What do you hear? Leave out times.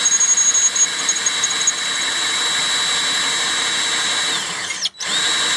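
Cordless drill with a hole saw cutting a circular blank out of a sheet of hard plastic.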